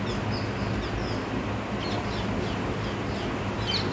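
Small birds chirping: a steady run of short, high chirps, louder for a moment near the end.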